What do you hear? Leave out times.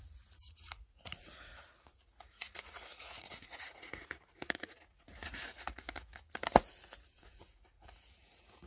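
Tape being torn and peeled off a grey cardboard package by hand, with irregular rustling and scraping of the card and a few sharp cracks.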